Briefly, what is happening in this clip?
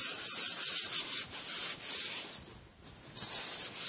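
Hands rubbing over sheets of paper pressed onto painted plastic wrap, a dry hissing rub in quick repeated strokes.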